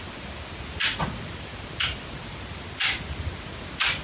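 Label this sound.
relay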